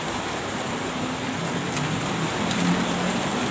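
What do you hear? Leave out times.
Steady rain falling, a dense even hiss.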